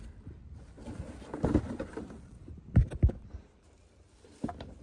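Rustling and handling noise as a potted mum is set down into a wooden bushel basket. Two dull thumps about three seconds in, a quarter second apart, then a small click near the end.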